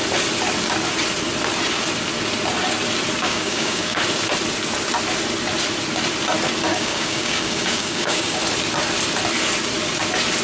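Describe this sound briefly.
Ground beef and garlic sizzling steadily in a nonstick frying pan while being stirred with a plastic spatula, which scrapes and taps against the pan in frequent sharp clicks. The beef is already browned, with no red left.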